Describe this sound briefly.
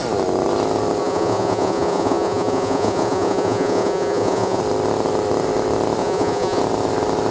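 Gasoline chainsaw running steadily as it cuts into a standing tree's trunk.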